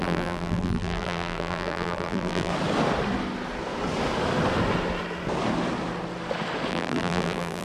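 Small waves washing up and draining back on the beach, swelling every second or two, with wind buffeting the microphone.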